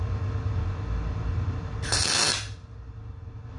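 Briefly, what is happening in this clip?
Lincoln PowerMIG 210 MIG welder running 0.035 wire at 18 volts, tack-welding a steel fitting onto a hydraulic cylinder tube.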